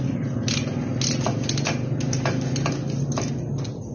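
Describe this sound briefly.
Wrench and metal parts clicking and clinking as the exhaust pipe is unbolted and taken off a Honda Wave 125.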